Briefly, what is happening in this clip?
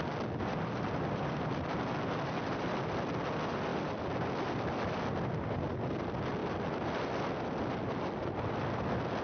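Strong mountain wind of about 10 to 15 m/s blowing hard across the microphone, a loud, steady rush with slight rises and falls as it gusts.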